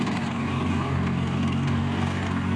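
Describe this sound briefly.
Engines of WWII tanks working over dirt: an M24 Chaffee, with its twin Cadillac V8s, climbing a mound, and an M4 Sherman driving past. The engines run loudly throughout, and their pitch dips and rises several times as they are throttled up and down.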